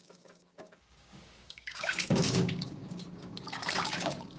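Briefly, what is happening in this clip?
Water running from a tap into a sink in spells, mixed with wet scraping of a knife blade and a whetstone being handled.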